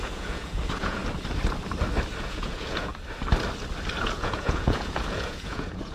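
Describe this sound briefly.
Enduro mountain bike descending a dirt singletrack at speed: continuous tyre and rolling noise with many small rattles and knocks from the bike over bumps.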